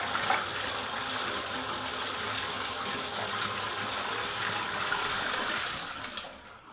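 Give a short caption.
Water running into a bathtub as the tub is rinsed of cleaner, a steady rush with irregular splashes.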